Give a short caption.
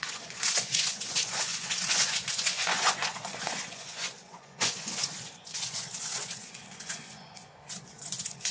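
Plastic wrapping on diamond painting canvas packs crinkling as they are handled.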